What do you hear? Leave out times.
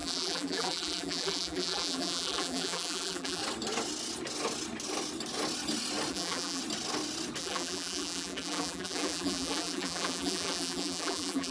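Fully automatic agarbatti making machine running: a steady mechanical clatter of regular, rapidly repeating clicks.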